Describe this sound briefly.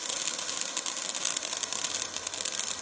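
Black Cat Hot Sauce ground fountain firework spraying sparks: a steady hissing rush with fine crackling.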